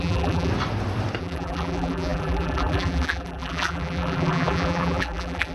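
Fresh basil leaves being torn apart by hand: a continuous crackly rustle with many small snaps.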